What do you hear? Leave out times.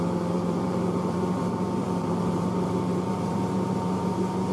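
A 40 hp Evinrude outboard motor driving a boat along at speed.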